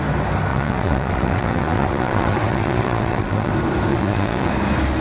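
A car being driven along a road: a steady rumble of engine and tyre noise.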